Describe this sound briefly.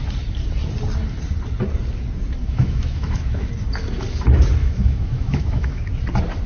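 Footsteps and knocks in a hall, over a steady low rumble, with two sharp loud thumps.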